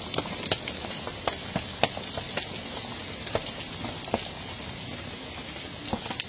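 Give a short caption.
Hail falling: a steady hiss of hail and rain, with many sharp ticks of hailstones striking.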